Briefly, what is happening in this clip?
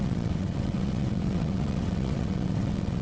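Beechcraft Bonanza's piston engine and propeller droning steadily in flight, heard inside the cockpit: an even low drone with a strong steady hum.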